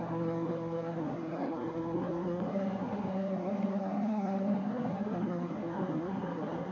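Car engine and road noise heard inside the cabin: a steady hum whose tones step up together about two and a half seconds in and drop back a few seconds later.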